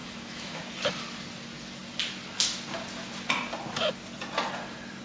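A scattering of light metallic clicks and taps from the metal cover plate of a five-point lock case being pressed and worked into place; it will not seat because a part inside is out of line.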